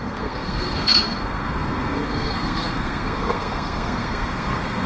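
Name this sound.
traffic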